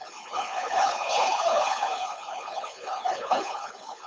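Small handheld hair dryer blowing air onto wet chalk paste on a silk screen to dry it, a steady rush that swells about half a second in and eases toward the end.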